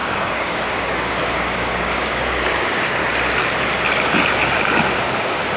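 Steady rushing of a flowing river current, heard as an even hiss with a low rumble through the first half. A couple of faint knocks come about four and a half seconds in.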